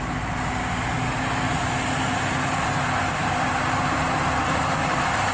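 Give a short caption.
Diesel engine of a pneumatic-tyre road roller running as it compacts a fresh asphalt patch, mixed with passing road traffic including motorcycles.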